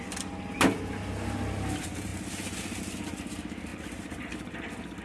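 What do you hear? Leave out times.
Street traffic running steadily in the background.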